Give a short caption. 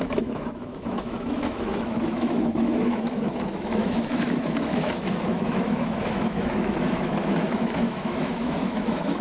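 Wooden sled sliding down the ice of a bobsleigh track.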